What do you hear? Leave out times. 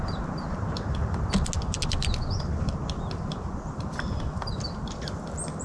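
Blue jay pecking at seed on a wooden platform feeder.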